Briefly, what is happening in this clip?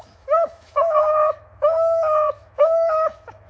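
Rabbit hounds baying on a trail, in rapid runs of short, pitched barks that at times overlap.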